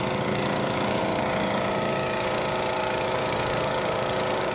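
STIHL RB 400 gas pressure washer running steadily, its small engine heard under the hiss of the spray jet washing down a mower.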